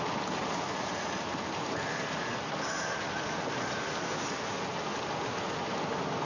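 Steady rain falling on a car's roof and windows, heard from inside the car, with two faint ticks about one and a half and three and a half seconds in.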